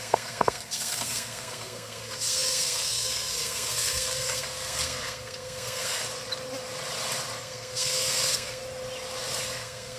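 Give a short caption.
Small portable cement mixer running: a steady motor hum, with the rushing noise of concrete mix tumbling in the rotating drum swelling and fading again and again.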